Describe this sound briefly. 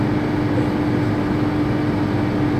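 Steady mechanical hum and hiss with one constant low tone.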